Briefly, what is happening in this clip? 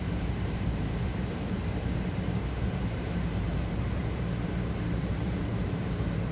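Industrial web printing press for flexible packaging film running: a steady machine roar with a low hum and a faint high whine.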